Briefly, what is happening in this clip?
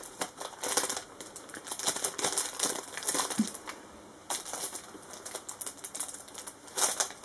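Plastic packaging crinkling and rustling as it is handled, in irregular crackly bursts.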